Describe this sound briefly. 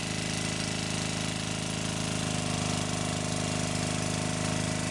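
Engine-driven water pump running steadily as it sucks water out of a pond.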